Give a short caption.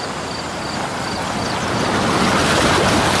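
Waves washing in.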